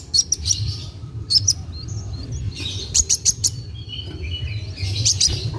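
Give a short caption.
Caged male kolibri wulung sunbird singing.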